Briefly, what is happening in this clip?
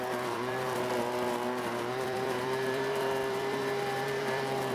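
Husqvarna 125BV two-stroke blower-vacuum engine running steadily in vacuum mode, its intake tube sucking up dry chestnut leaves.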